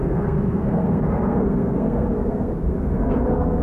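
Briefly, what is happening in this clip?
Boeing 737 jetliner's twin jet engines at climb power as it passes overhead after takeoff.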